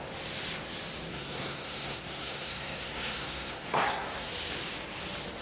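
Cloth wiping chalk off a chalkboard: a soft rubbing hiss that swells and fades with each stroke. There is one short, louder sound about three and a half seconds in.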